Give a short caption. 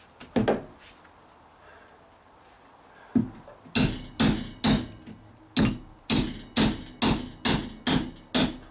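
A fiberglass-handled claw hammer striking the wood of a rotted plywood-sheathed wall as nails are worked loose to be pulled.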